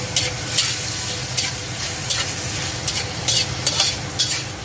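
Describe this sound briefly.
Shrimp sizzling in hot oil in a frying pan.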